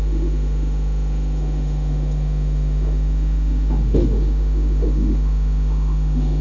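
A steady low electrical hum, with a faint knock about four seconds in.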